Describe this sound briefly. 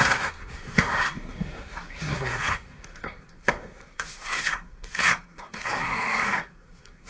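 A steel trowel scrapes and packs stiffening light masonry mortar into a joint between aerated-concrete (Ytong) blocks, giving many short, irregular scraping and rubbing strokes.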